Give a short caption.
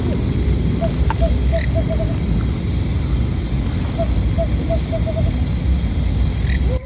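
Night forest ambience.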